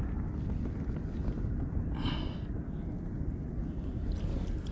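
Wind rumbling on the microphone, steady throughout, with a brief hiss about two seconds in and a sharp click near the end.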